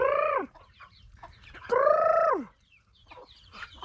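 Chickens calling: two loud calls, each under a second long, that hold a pitch and then drop off, one right at the start and one about two seconds in.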